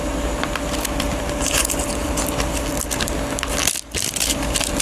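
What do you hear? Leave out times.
A plastic CD jewel case being handled and opened.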